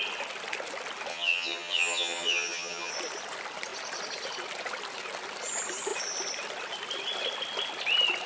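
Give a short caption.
Steady trickling rush like running water, with groups of short, high, bird-like chirps coming and going.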